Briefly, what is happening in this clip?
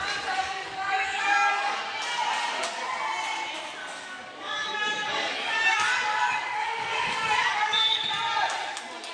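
Volleyball being played in a gymnasium: several thuds of the ball being struck and hitting the floor, over continuous chatter and calls from players and spectators.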